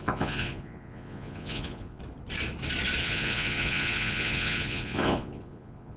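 A handful of cowrie shells shaken between cupped hands. First come a few short rattles, then a steady rattle of about two and a half seconds. It ends about four and a half seconds in as the shells are cast onto a cloth-covered table for a divination reading.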